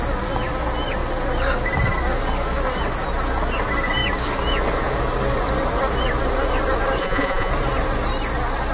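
Bush ambience: short high chirps, roughly one a second, with a few brief buzzy trills, over a steady low hum. A sharp click sounds near the start and another near the end.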